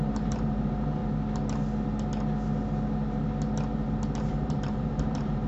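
Computer keys clicking now and then, about a dozen short clicks mostly in quick pairs, as the software is worked by keyboard, over a steady low hum.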